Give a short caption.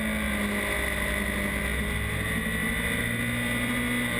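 Onboard sound of a Honda CBR1000RR's inline-four engine at speed.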